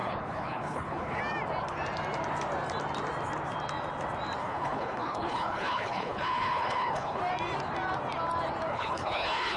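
Indistinct shouts and calls from lacrosse players and sideline spectators over a steady outdoor hiss, with one long held call about six and a half seconds in and a few sharp clicks.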